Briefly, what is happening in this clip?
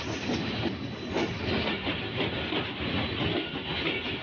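Passenger coach of a diesel-hauled express train running along the track, heard from the open coach doorway: a steady loud rumble of wheels on rail, with rapid clicking over the rail joints.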